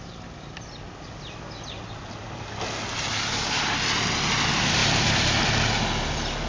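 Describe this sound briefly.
A pickup truck driving past on a wet road.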